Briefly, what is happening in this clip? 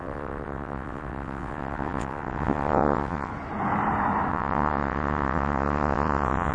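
Fireworks display heard from a distance over a steady background din like traffic.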